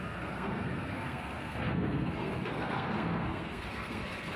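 Heavily loaded Hino cargo truck's diesel engine working under load as it drives up the steel ramp into a ferry's vehicle deck: a steady low rumble that swells about two seconds in.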